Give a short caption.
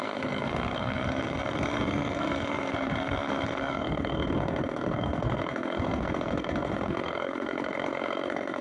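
Meteor 60 two-stroke glow engine throttled back from full speed, about 11,500 rpm.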